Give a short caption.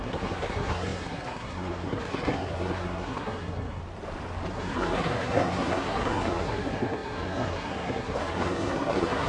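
Sea waves washing against the jetty rocks in slow surges that swell and ease, with wind buffeting the microphone.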